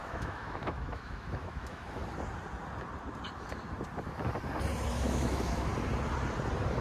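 Road traffic rushing past on a bridge, mixed with wind noise on the microphone. It swells louder with a deeper rumble about five seconds in.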